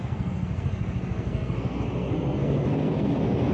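A vehicle's engine running while driving, getting louder over the second half.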